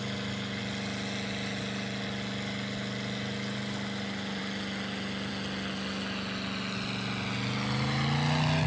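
Chevrolet small-block 350 V8 in an S-10 Blazer held at steady high revs during a burnout, the rear tires spinning. Near the end the revs climb and it gets louder.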